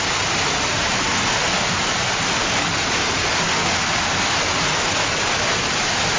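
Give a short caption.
FlowRider surf simulator's thick sheet of pumped water rushing steadily up and over the ramp.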